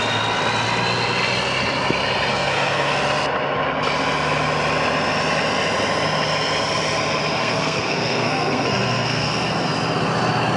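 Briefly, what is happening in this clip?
A 2001 Freightliner FLD tractor's Detroit Diesel 12.7 L inline-six running as the truck drives around. Its engine note is steady underneath, and a high whine glides up and down in pitch.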